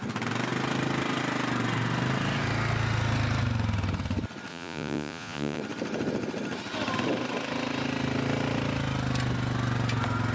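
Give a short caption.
Four-wheeler (ATV) engine working as it plows snow with a front blade, revving up in several long surges and easing off between them.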